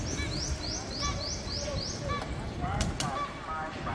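Birds calling over the low rumble of a city street: a run of six quick, high rising chirps in the first two seconds, with a few other short calls scattered through.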